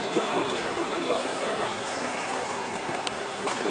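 Street ambience of a busy pedestrian street: passers-by's voices over a steady background of city noise, with a few faint clicks.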